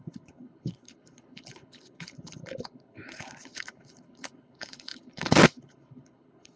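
Stiff plastic card holder being handled and flexed: irregular crackling clicks and snaps, with one much louder crack late on.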